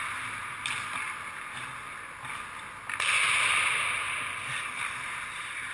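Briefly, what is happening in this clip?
Hockey skates scraping and swishing on the ice, swelling and fading as skaters move, with several sharp cracks of sticks shooting pucks and pucks striking the goaltender's pads.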